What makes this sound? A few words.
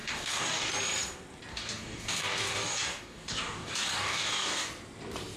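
power tool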